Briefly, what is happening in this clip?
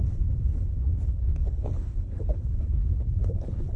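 Wind on the microphone, heard as a steady low rumble, with many light clicks from a baitcasting reel and rod being worked.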